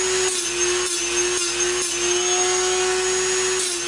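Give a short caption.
Dremel rotary tool running at a steady high-speed whine, its cutoff wheel touched down on the stabilizer's sheet-metal case in about eight short grinding bursts.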